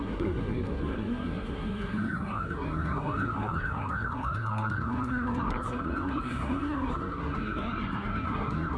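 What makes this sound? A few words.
police siren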